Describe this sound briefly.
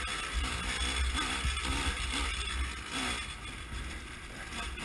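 Dirt bike engine revving up and down through the gears under racing load, with three louder bursts of throttle.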